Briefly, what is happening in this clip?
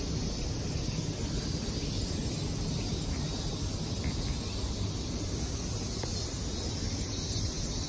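Outdoor ambience of insects chirping steadily over a low rumble, with a run of short bird calls in the first part.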